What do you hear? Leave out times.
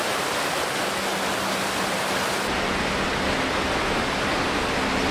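Rushing mountain stream tumbling over rocks.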